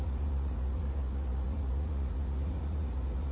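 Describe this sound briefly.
Steady low hum with an even hiss over it, unchanging and with no distinct events.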